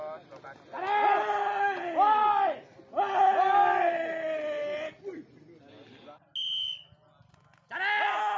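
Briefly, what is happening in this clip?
Men shouting long, loud, drawn-out calls, four of them in two pairs, with a short high whistle-like tone just before each pair: pigeon handlers calling the racing males down to the female pigeons they hold up as lures.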